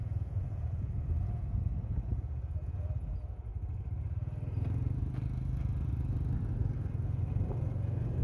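Motorbike engine running steadily while being ridden along a dirt track through rice fields, with a few light knocks from the ride.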